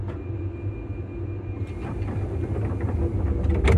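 Class 334 electric multiple unit running, heard at the gangway between cars: a steady low rumble with a faint, steady high traction-motor whine, growing gradually louder. Near the end comes a single loud knock.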